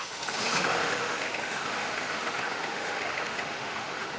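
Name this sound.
tractor engine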